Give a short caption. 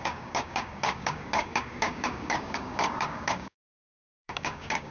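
Pogo stick bouncing on asphalt.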